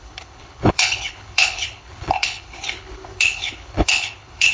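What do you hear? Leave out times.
Metal spoon scraping and clinking against the inside of a ceramic mug while scooping out thick slime.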